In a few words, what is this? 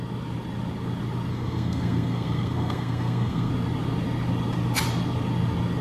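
tile adhesive scraping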